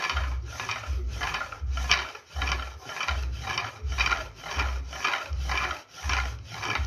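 Wooden pump drill spindle grinding into a wooden fire board in rhythmic rasping strokes, about two a second, each with a low thud; the strokes stop about six and a half seconds in. This is friction fire-making: the board is smoking as the drill works up an ember.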